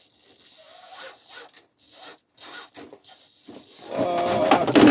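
Traxxas TRX4 scale crawler scraping and rubbing against the carpeted ramp in short rasps as it creeps over the top. About four seconds in, a loud clatter with sharp knocks as the truck tumbles off.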